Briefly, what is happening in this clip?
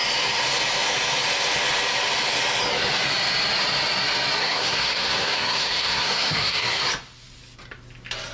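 Oxy-fuel cutting torch hissing steadily as it cuts through steel.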